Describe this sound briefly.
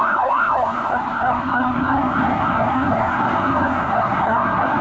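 Emergency vehicle siren in a fast yelp.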